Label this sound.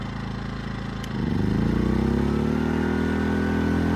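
generator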